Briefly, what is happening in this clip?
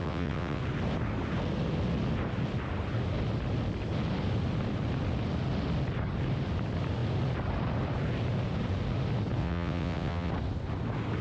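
Polaris Sportsman 570 ATV's single-cylinder engine running while riding, heavily mixed with wind noise on the microphone.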